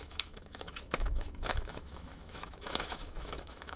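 Paper US dollar bills being handled and sorted by hand, rustling and crinkling, with frequent short crackles and snaps as the notes are flipped and pulled apart.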